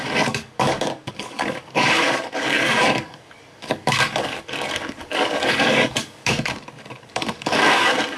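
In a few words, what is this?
fingerboard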